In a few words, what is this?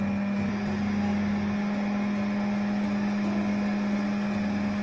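juicer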